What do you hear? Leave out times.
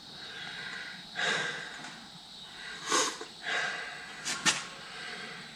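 A man's faint breathing.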